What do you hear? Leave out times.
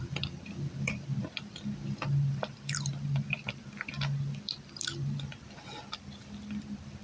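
Close-miked chewing of dessert: a run of wet mouth clicks and smacks.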